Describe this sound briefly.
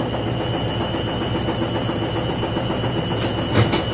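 Washing machine running a spin cycle that the owner calls dodgy, with the load full of suds: a steady mechanical drone.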